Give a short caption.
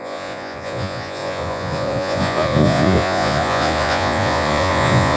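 Sur-Ron Light Bee X electric dirt bike being ridden on dirt.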